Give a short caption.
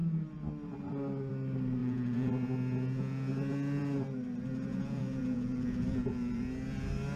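Honda NSR50's small two-stroke single-cylinder engine racing on track. Its pitch climbs and falls over and over as the throttle is opened and closed through the corners.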